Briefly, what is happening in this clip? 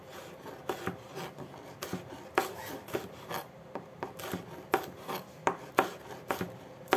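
Chef's knife slicing red chilies on a cutting board: a run of irregular knocks of the blade meeting the board.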